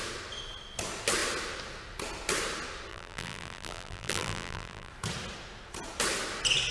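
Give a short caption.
A squash rally: the ball is cracked by the rackets and smacks off the court walls in an irregular series of sharp hits, with rubber-soled shoes squeaking briefly on the wooden floor a few times.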